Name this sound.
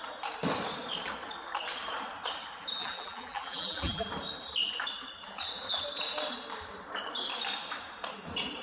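table tennis ball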